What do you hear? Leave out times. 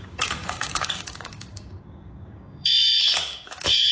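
Fire alarm horns sounding in the temporal-3 evacuation pattern.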